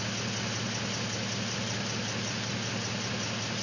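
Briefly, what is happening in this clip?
Truck engine idling steadily, an even low hum with a fine rapid pulse that does not change.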